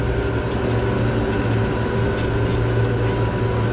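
Party fishing boat's engine running steadily: a continuous low drone with a faint steady whine above it.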